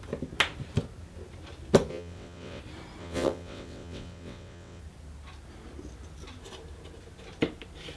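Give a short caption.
Small hard parts being handled and fitted together by hand: irregular sharp clicks and knocks of carbon-fibre plates, a battery pack and a gimbal motor being set in place, over a low steady hum.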